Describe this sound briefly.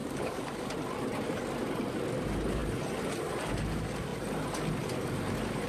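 Off-road buggy engine running under the loud, steady noise of the buggy driving over a rough dirt track, with uneven low thuds throughout.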